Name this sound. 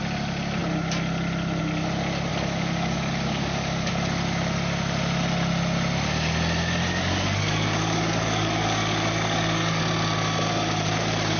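tractor engine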